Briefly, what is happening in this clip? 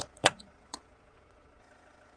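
Plastic toys and a packet cracking, crunching and crinkling as they are crushed under a car tyre, in several separate bursts with pauses between.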